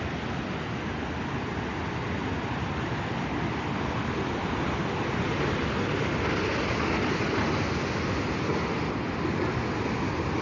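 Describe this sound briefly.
Waterfall in flood, heavy brown water pouring over a wide rock ledge.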